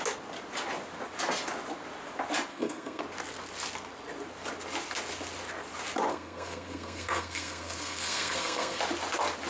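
Paper being handled and rustled, with scattered small clicks and knocks. A sharp knock about six seconds in is the loudest, with another a second later.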